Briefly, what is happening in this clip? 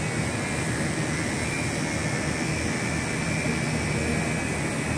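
Corded electric horse clippers running steadily as they clip a young horse's coat, over a steady rushing noise.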